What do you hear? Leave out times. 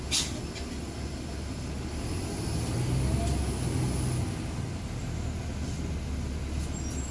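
Heard from inside the cabin, a city transit bus's Caterpillar C13 diesel runs with a steady low rumble as the bus moves along.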